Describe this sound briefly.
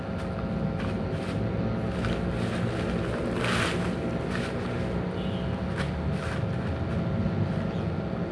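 Steady mechanical hum, like a running motor or engine nearby.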